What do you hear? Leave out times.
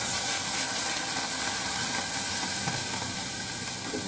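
Sliced meat hitting a hot stainless saucepan and sizzling.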